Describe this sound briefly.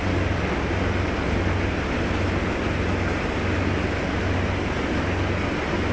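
Aquarium pump and filter running: a steady low hum with an even rushing of moving water, unchanging throughout.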